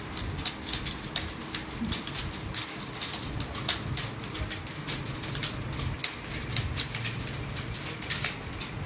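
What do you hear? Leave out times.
Many computer keyboards typed on at once by a roomful of typists: a dense, continuous, irregular clatter of keystrokes.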